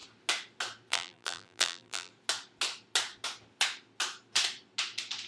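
Sharp hand claps in a steady rhythm, about three a second, coming a little faster and softer near the end.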